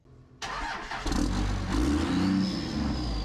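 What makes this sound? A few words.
diesel engine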